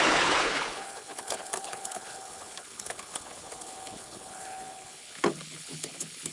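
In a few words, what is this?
outdoor ambience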